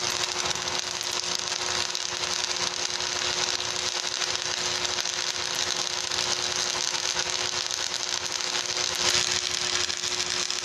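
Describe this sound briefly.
Stick (electrode) arc welding on a steel post: the arc crackles and sizzles steadily.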